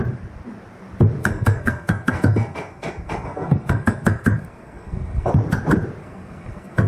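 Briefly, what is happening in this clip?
Wooden mallet striking a wood chisel to chop out the waste between drilled holes in a wooden block.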